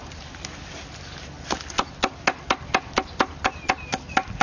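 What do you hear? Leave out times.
Cleaver chopping fast on a wooden chopping board, mincing garlic and chilies into prahok.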